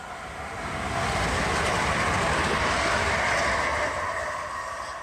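Southern Class 377 Electrostar electric multiple unit passing on the rails, its wheel and running noise swelling to a peak and fading as it goes by.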